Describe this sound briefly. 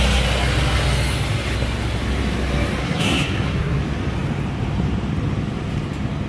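Road traffic.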